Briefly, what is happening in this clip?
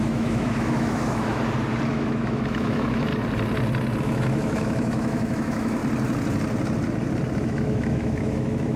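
Classic American muscle cars and other vintage cars driving past one after another, a steady mix of engine and tyre noise.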